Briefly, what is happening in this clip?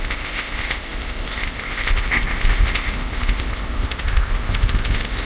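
Skis sliding and hissing through powder snow, with wind rumbling on a helmet-mounted GoPro's microphone and scattered crunches of snow.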